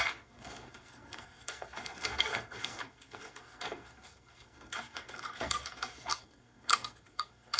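Ribbon being handled and looped into a Bowdabra bow maker: faint, irregular rustling and crinkling of metallic ribbon, with scattered light clicks.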